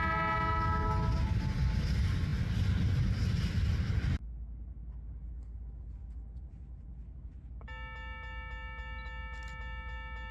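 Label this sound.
train horn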